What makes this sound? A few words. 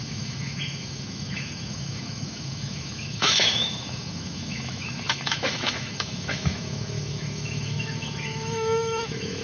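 air rifle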